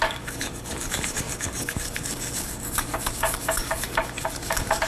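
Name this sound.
brush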